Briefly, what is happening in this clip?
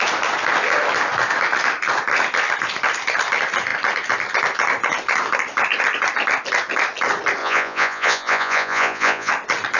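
Audience applauding.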